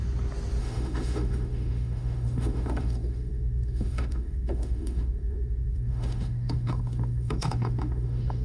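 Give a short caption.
Light scattered clicks and taps of hanging Easter signs being handled and knocking together on a store display's hooks.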